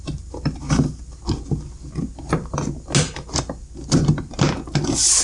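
Plastic front panel of a CyberPower UPS being pushed onto the case and slid into its hooks: an irregular run of plastic clicks and knocks, with a brief scraping rub near the end.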